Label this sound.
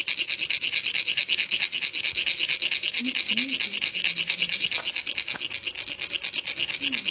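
seed on stone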